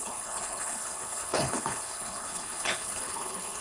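Two sharp knocks of metal cookware being handled, about a second and a half apart, the first louder, over a faint steady hiss.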